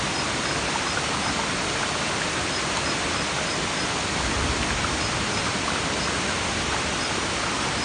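Steady outdoor forest ambience: an even hiss with faint scattered ticks and a faint high, evenly pulsing tone, and a brief low rumble about four and a half seconds in.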